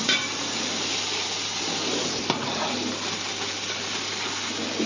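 Cooking fat sizzling with a steady hiss in a large hot aluminium pot, with one sharp knock about halfway through. Near the end, dry vermicelli pours into the pot.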